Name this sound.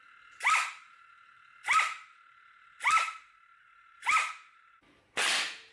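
toy blaster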